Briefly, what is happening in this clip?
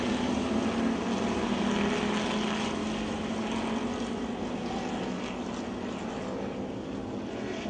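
A pack of street stock race cars running at speed on a dirt oval, their engines at full throttle.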